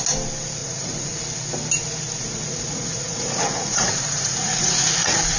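Metal slotted spatula stirring a dry jackfruit stir-fry in a black kadhai, scraping through the food and striking the pan in a handful of sharp clinks: a quick few at the start, then single ones about one and a half, three and a half and four and a half seconds in.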